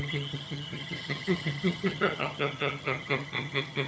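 A man laughing: a long run of short pulses at about five a second, loudest around the middle.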